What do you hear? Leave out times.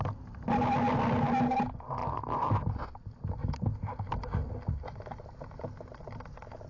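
Underwater sound picked up through an action camera's waterproof housing while a free diver swims with a speargun: a steady low rumble of water moving over the housing, with scattered sharp clicks. A few louder rushing bursts stand out.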